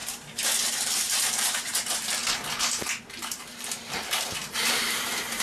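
Thin plastic packaging crinkling and rustling in irregular bursts as it is handled and pulled at.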